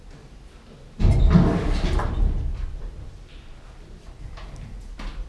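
A heavy thump about half a second in, with a low rumble that dies away over a second or so, then a few faint knocks.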